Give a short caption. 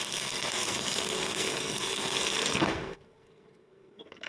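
Stick-welding arc from a 7018 electrode at about 105 amps.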